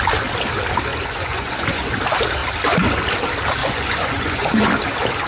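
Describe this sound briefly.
Stream water trickling and gurgling, with many short splashes and knocks scattered through it.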